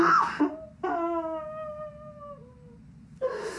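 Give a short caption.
A young man sobbing in anguish.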